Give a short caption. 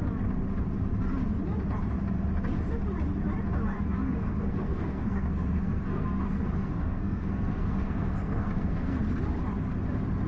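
Steady engine drone and road noise inside a moving city bus, its engine note shifting up and down a few times.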